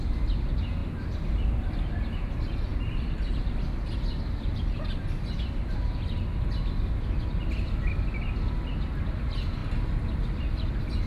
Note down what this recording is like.
Noon in the park, Hot weather, Birds